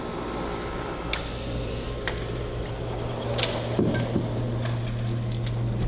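A steady low hum, with a few sharp clicks and a muffled knock as a door is opened and shut.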